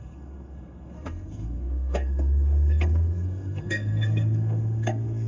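Steel parts and tools clinking during work on a Caterpillar 950G wheel loader's parking-brake drum: about half a dozen sharp metallic clinks with a brief ring. Under them runs a low rumble that grows louder about two seconds in.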